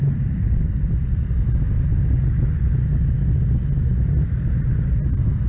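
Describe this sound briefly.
Firefighting handline nozzle flowing a foam stream close to the microphone.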